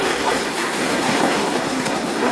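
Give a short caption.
Workshop machinery.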